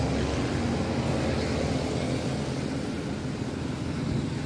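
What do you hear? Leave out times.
Road traffic: a passenger coach that has just passed close by.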